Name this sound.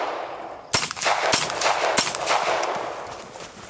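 pistol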